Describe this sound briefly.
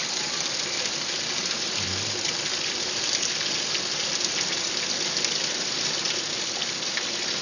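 Heavy rain falling steadily, a dense, even hiss on roofs and ground, with water gushing from roof spouts.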